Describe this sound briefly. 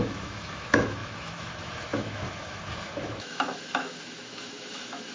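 Sugar-and-water syrup bubbling and sizzling in a nonstick pot as it cooks toward caramel, stirred continuously with a spatula, with a few light taps and scrapes of the spatula against the pan.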